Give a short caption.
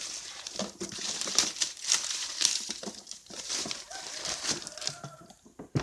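Clear plastic wrap crinkling and rustling as it is pulled off purple plastic food storage containers, broken by a few sharp knocks of hard plastic against the table.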